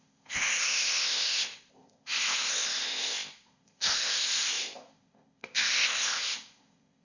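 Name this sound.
steam cleaner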